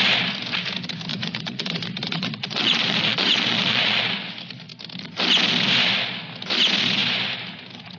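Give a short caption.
Horses' hooves on packed dirt.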